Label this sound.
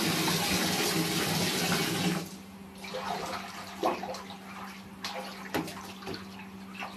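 water tap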